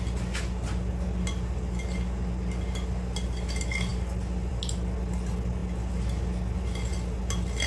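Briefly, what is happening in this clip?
Wire whisk stirring flour into chocolate cake batter in a glass bowl, its wires clicking and clinking against the glass now and then. A steady low hum runs underneath.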